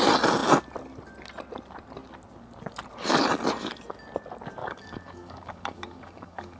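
A person slurping instant noodles from a bowl of hot pot broth, two short loud slurps about three seconds apart, with soft chewing between them.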